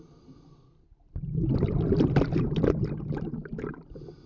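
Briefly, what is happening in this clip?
Scuba diver breathing underwater through a regulator.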